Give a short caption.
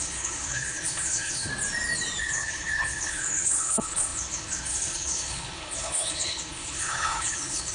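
Baby marmoset giving rapid, very high-pitched chirps and squeaks throughout.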